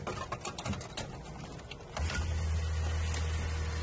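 Clicks and knocks of a clear plastic cover being handled and fitted back into a pachislot machine's cabinet. A steady low hum starts about two seconds in.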